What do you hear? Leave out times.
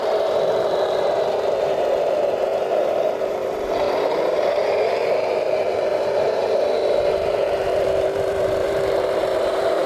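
Scale RC Volvo L250G wheel loader's electric motors whining, gliding up and down in pitch as it drives and works its bucket, over a steady drone.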